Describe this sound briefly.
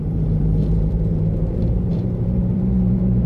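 Car engine and road noise heard from inside the cabin while driving, a steady low hum whose pitch drifts gently up and down with small changes in speed.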